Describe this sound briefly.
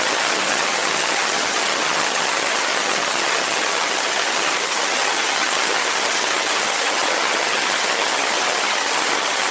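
Heavy rain pouring steadily onto a paved street, a dense even hiss and splash.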